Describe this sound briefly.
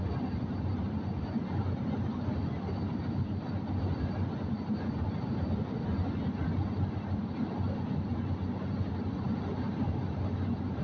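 Steady loud drone of a high-wing light aircraft's engine and propeller, heard from inside the cabin in flight.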